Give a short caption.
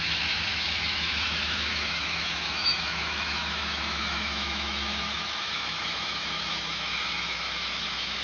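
N scale model trains running on a layout.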